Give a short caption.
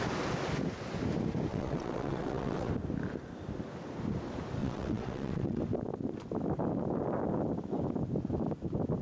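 Rushing, foaming stream water pouring through a narrow stone-walled channel, under heavy wind buffeting on the microphone.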